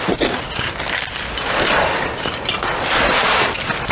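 Campfire embers and sticks being shifted by hand: a few sharp cracks and clicks, then two short rustling swells.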